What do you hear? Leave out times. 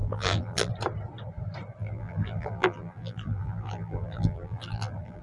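Close-up eating sounds of two people eating rice and mutton curry by hand: chewing and lip-smacking, with fingers working food on steel plates, heard as many short irregular clicks over a low steady hum.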